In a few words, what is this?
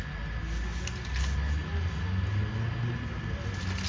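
background rumble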